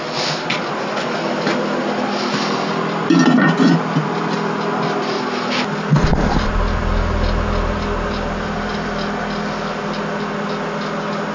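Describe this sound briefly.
Clinks and knocks of porcelain toilet parts being handled and set in place.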